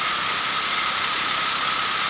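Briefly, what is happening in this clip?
Belt-driven band saw running steadily and ripping a wooden plank, a continuous machine noise with a steady high whine.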